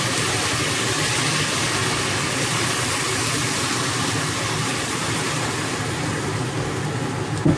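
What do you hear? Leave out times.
Chicken feet sizzling in a hot pot.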